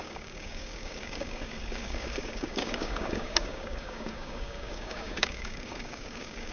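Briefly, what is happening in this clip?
Mountain bike riding down a dirt trail: steady tyre and wind rumble with a faint wavering hum, and sharp clicks and knocks as the bike goes over rough ground.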